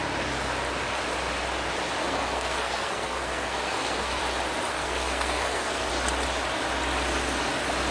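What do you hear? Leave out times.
Inland motor cargo barge passing close by: a steady engine drone under the rush of water from its bow wave and wash, slowly growing louder as it draws level.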